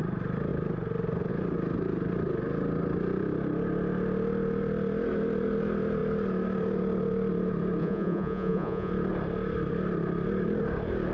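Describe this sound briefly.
KTM RC200's single-cylinder engine running steadily while riding.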